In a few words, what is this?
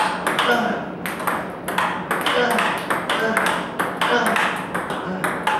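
table tennis ball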